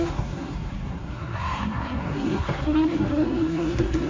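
Drift car engine held at high revs, its pitch mostly steady with a brief waver about two and a half seconds in, over tyres squealing and skidding. Heard from inside a chase car's cabin.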